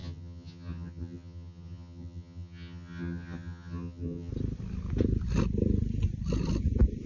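A tabby cat purring, a faint low rumble that grows louder about halfway through, with one soft thump near the end.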